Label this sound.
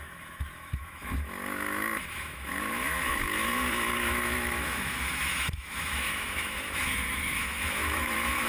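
dirt bike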